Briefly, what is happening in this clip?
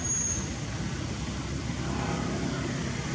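Steady low rumble of distant road traffic.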